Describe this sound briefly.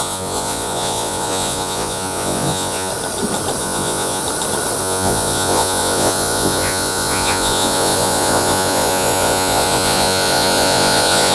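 Small live-steam garden-scale locomotive hauling a train of wagons past.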